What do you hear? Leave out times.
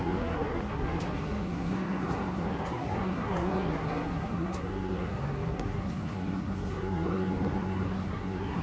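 An engine running steadily: a constant low hum with a steady drone.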